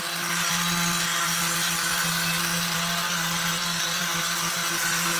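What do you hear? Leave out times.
Handheld electric sander running steadily as it sands the old finish off a wooden tabletop, a constant whirring hum with the sandpaper rasping on the wood.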